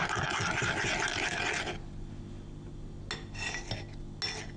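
A utensil stirring and scraping a mayonnaise-based dressing around a bowl for about two seconds, then a few light clinks.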